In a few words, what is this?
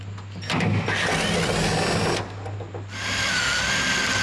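drill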